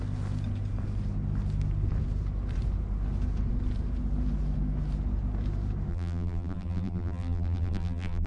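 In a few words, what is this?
footsteps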